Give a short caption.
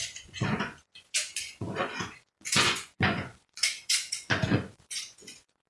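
Plastic K'nex rods and connectors clicking and clattering as they are handled and snapped together by hand.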